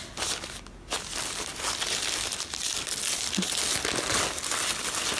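White tissue paper crinkling and rustling as a wrapped package is handled and unwrapped, with a brief lull about half a second in.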